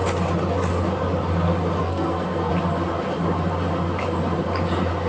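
Soft eating sounds at a table: chewing close to the microphone and a few faint clicks of a spoon on a plate, over a steady low hum.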